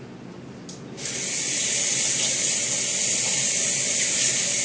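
A water tap turned on about a second in and left running in a steady stream, dousing a card that has just been burnt with a flame.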